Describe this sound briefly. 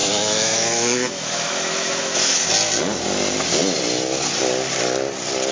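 Dirt bike and sport quad engines revving hard during wheelies, the pitch repeatedly climbing and falling in quick swells.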